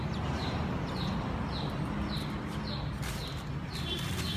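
An animal chirping steadily, short falling chirps about two to three a second, over a low steady hum.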